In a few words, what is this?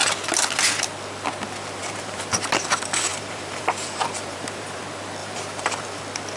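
plastic packaging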